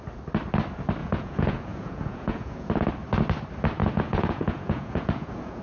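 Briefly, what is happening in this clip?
Fireworks display going off.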